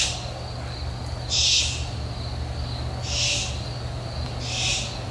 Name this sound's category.
Soundscapes > Nature